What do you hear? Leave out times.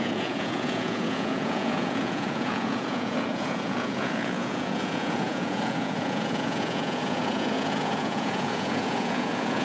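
A pack of 125cc winged micro sprint cars racing together, their small high-revving engines blending into one steady, loud drone.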